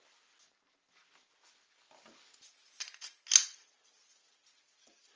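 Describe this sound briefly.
Homemade wooden bar clamp being handled and tightened on a pine workpiece: scattered knocks and clicks of wood on wood, and of the sliding jaw on its metal bar, with one sharp knock.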